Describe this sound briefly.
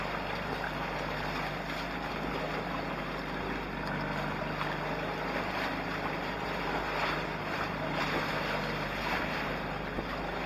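Steady rush of wind on the microphone and water washing along the hulls of a small trimaran sailing through choppy waves.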